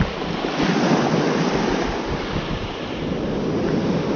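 Ocean surf washing up the beach, with wind buffeting the microphone; the wash swells loudest about a second in.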